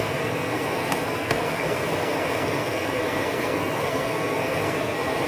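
MSR XGK EX liquid-fuel expedition stove burning at full with a steady, even noise from its pressurised burner, damped by a silencer cap fitted over the burner.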